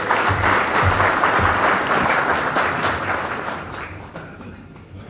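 Audience applauding. The clapping starts at once, holds full for about three seconds, then dies away over the last second or two.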